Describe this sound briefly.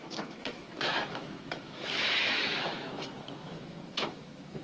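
Footsteps on pavement.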